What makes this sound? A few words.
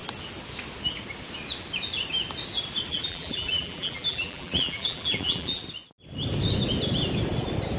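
songbird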